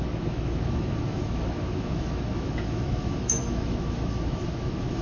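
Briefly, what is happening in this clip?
Running noise heard inside a moving electric commuter train car on the Tobu Urban Park Line.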